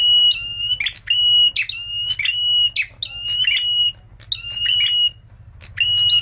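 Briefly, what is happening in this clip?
Ashy tailorbird (prenjak merah) singing.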